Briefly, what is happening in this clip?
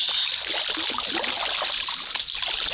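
Paddling on a small river: paddle blades splashing and water trickling off them.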